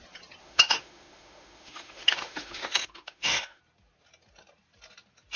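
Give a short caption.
Cordless impact wrench fired in two short bursts.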